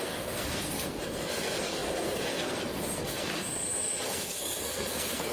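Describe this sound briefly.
Freight train of new Bessemer and Lake Erie steel ore hopper cars rolling past close by: a steady loud rumble of wheels on rail, with several brief high-pitched wheel squeals scattered through.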